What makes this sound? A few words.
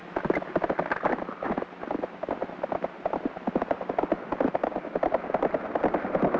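horse hooves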